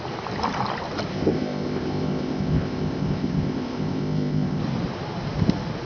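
Water splashing and lapping around an inflatable paddle board being paddled, with wind rumbling on the microphone. A few sharper splashes come about half a second in and again near the end.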